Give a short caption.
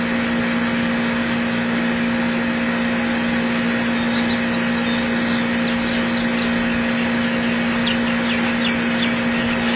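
Steady hum with a constant low tone and no change in level, like a machine running nearby, with faint high chirps now and then.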